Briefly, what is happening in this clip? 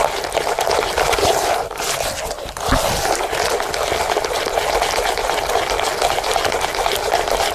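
Wire balloon whisk beating thick egg yolks and sugar in a glass bowl.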